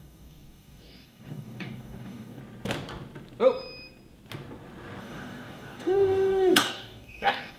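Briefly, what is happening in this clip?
Metal hive lifter being worked by hand.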